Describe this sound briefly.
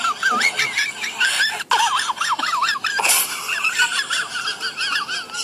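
A cat chattering with its mouth open: a long run of quick, warbling, wavering high-pitched calls.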